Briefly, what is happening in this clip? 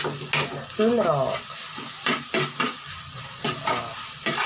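Metal spatula scraping and clicking against a frying pan in irregular strokes as an egg and sardine mixture is stir-fried, over a soft sizzle of the food in the hot pan.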